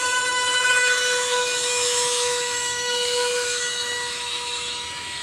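Electric motor of a small homemade RC jet boat with a 16 mm jet thruster whining at a steady, high pitch as the boat runs flat out across the water. The whine fades somewhat over the last couple of seconds as the boat moves away.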